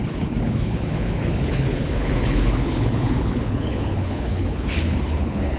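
Heavy road traffic on a main road: lorries and cars passing, a steady low rumble of engines and tyres, with a brief hiss about five seconds in.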